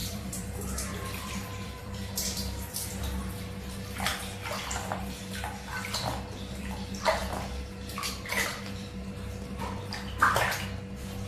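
Bath water splashing and pouring as soap is rinsed off a baby monkey: irregular splashes, a few louder ones, over a steady low hum.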